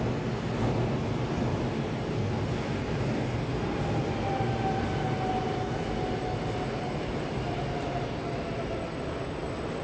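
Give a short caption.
Koleje Mazowieckie EN57AL electric multiple unit running into a platform: a heavy steady rumble of wheels on rails, with a faint whine that falls slowly in pitch as the train brakes.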